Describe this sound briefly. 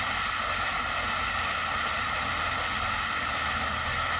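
Steady faint hiss of background noise, with no distinct events.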